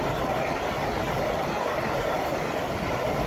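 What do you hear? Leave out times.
Intermodal container freight train hauled by a Siemens Vectron electric locomotive passing close by.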